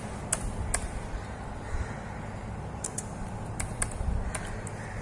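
Computer keyboard keys being typed on: sharp single clicks at uneven intervals, with a faint low hum underneath.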